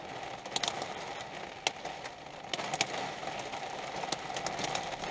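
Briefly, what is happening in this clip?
Heavy storm rain beating down, a steady hiss made up of countless small hits.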